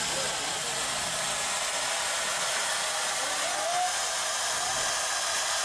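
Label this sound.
steam locomotive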